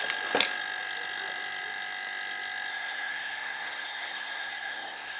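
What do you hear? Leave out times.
Refrigerator compressor, rebuilt as a small air compressor, running steadily while it charges its propane-bottle tank: an even hum with a high whine, the charge still building slowly.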